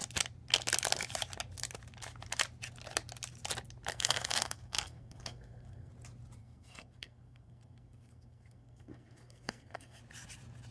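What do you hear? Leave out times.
Foil wrapper of a Pokémon trading card booster pack being torn open and crinkled by hand.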